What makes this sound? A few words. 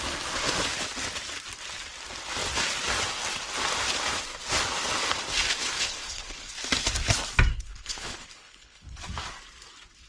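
bubble wrap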